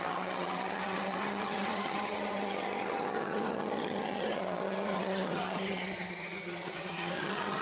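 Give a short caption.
Bomber-class stock car engines running on a short oval, several pitches rising and falling as cars accelerate and pass.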